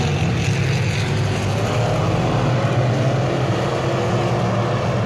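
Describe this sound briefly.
Dirt-track stock cars racing around the oval, several engines running together in a steady low drone.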